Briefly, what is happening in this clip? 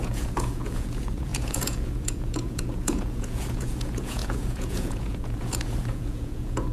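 Screwdriver tightening a screw into the steel frame of a 1920s Monroe mechanical calculator: scattered small metallic clicks and taps.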